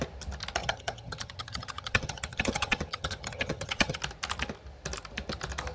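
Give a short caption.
Typing on an A4Tech Bloody B820R mechanical keyboard with clicky blue switches: a dense, uneven stream of sharp key clicks.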